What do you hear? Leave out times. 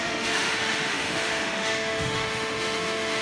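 Horizontal waste-paper baler line with its feed conveyor running: a steady machine hum with several held tones over a broad rush of noise.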